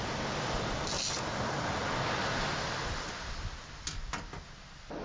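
Steady low rumble of wind on the microphone and surf, with a short rustle about half a second in and two sharp clicks about three and a half seconds in from fishing gear being handled at the back of a vehicle.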